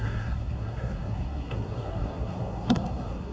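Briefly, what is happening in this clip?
Steady low outdoor rumble with a few light knocks.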